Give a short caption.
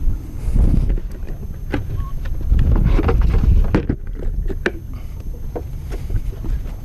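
Wind rumbling on the microphone, with rustling and tearing of a cardboard box as a frozen chum block is pulled out of it, and scattered sharp knocks of handling against the boat.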